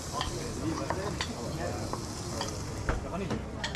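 Food sizzling in a pan while a metal utensil stirs it, with frequent sharp clicks and knocks against the pan and a steady low hum underneath.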